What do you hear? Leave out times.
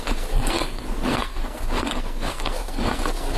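Fluffy freezer frost crunching and crackling as it is squeezed and broken apart in plastic-gloved hands, close to the microphone.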